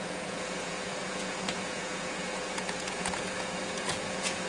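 Ninja Foodi running in Bake/Roast mode with its crisping lid, the convection fan making a steady hum with a faint steady tone. A few faint clicks in the second half.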